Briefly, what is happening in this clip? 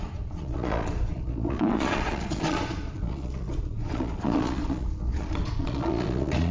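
Hands handling plastic tubing, push-in connectors and a clear plastic buffer tank against a portable air sampler's case: irregular clicks, knocks and rustles.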